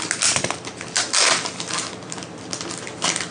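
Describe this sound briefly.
Trading-card packaging crinkling as it is handled.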